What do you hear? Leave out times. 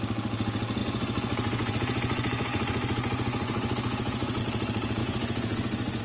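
2020 KTM 250 dirt bike engine idling steadily.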